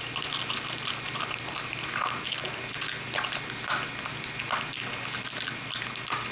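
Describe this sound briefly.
Toy poodle eating dry kibble from a bowl: quick irregular crunching and chewing, with small clicks of kibble and teeth against the bowl.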